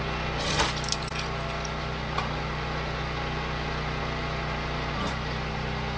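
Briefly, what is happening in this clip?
Gas engine of a Wolfe Ridge 28 Pro hydraulic log splitter running steadily, with a few sharp knocks and cracks as rounds are set on the beam and split.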